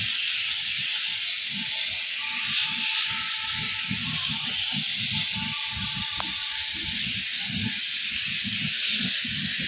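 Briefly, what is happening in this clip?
Gravity-feed spray gun hissing steadily as compressed air atomises metallic silver paint onto a steel wheel rim, with an uneven low rumble underneath.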